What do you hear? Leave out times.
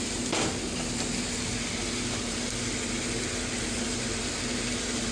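Raw tilapia fillets sizzling steadily on the hot plates of a George Foreman grill turned up to maximum, over a faint steady low hum. Three short sharp clicks stand out.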